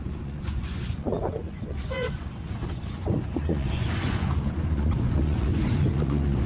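Vehicle engine running with road rumble, heard from inside the cab while driving slowly through traffic. A short horn toot sounds about one and a half seconds in.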